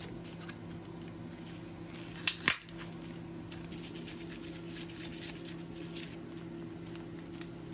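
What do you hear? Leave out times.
Plastic food packaging handled: a natto pack opened and its sauce packet torn.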